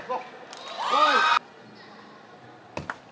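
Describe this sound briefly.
Table tennis ball bouncing.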